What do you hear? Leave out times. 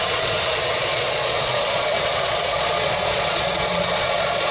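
Handheld hair dryer blowing steadily as it dries wet curly hair, its rush swelling slightly a couple of times as it is moved about.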